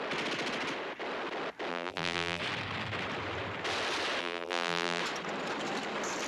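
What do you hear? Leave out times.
Battle gunfire from a 1960s TV war drama soundtrack: rapid machine-gun bursts and rifle shots, near-continuous with only brief breaks.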